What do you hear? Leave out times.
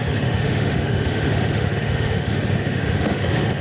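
Motorcycle engine running steadily while riding a dirt track, with a constant hiss of wind and road noise.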